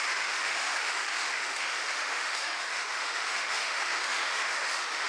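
Audience applauding, a steady clapping that holds level.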